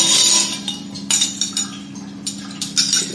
Bunyi no.6 piring nyuci ver 2
washing ambience fx